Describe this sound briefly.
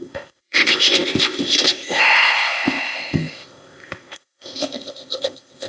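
Fillet knife scraping and cutting through a pompano on a plastic table top, in short bursts with quiet gaps between.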